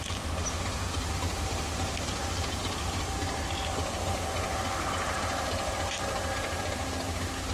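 The diesel engine of a TGM6A diesel-hydraulic shunting locomotive running with a steady low rumble, with a few faint clicks.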